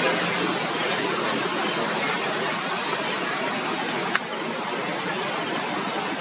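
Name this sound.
ambient noise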